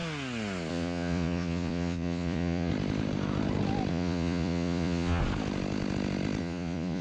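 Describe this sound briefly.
Stihl MS 500i fuel-injected two-stroke chainsaw revving up and cutting into a beech trunk in three spells of full throttle, the pitch wavering under load, dropping back between them.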